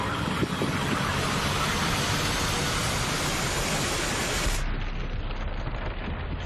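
A loud, steady rushing noise like wind, with a low rumble underneath. About five seconds in it cuts to a duller, rougher rushing.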